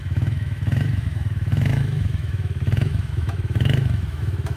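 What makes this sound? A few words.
dirt bike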